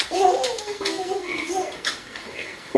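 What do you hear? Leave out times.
A young child babbling without clear words, in short rising and falling vocal runs.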